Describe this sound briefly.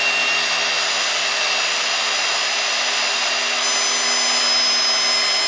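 Cabin noise of a single-engine Cessna trainer flying a power-on stall: steady engine and airflow noise that eases as the plane slows.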